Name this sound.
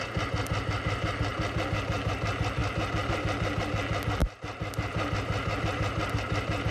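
motorcycle engine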